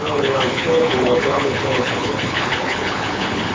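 An electric model train running around its track: a steady whirring and clattering with a quick, even ticking, and voices faintly in the background.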